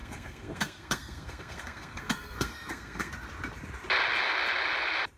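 Wheels of empty military flatcars clicking over the joints of jointed rail, a sharp clack every fraction of a second. About three and a half seconds in, a loud steady hiss starts abruptly and covers them. It cuts off suddenly a second later and starts again near the end.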